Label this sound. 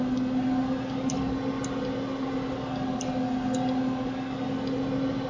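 computer mouse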